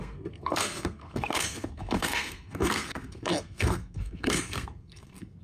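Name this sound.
slime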